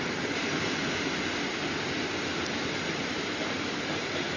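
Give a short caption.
Electric locomotive moving through a railway station.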